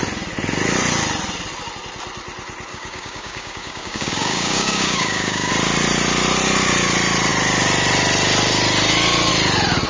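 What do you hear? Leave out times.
Motorcycle engine revving as it is ridden up a steep, rocky trail.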